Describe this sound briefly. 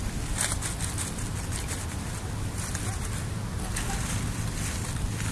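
Rustling and crackling of dry grass and nest material as a hand parts the cover of a rabbit nest, with a steady low rumble underneath.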